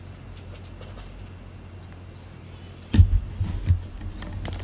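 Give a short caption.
Close handling noise at the microphone.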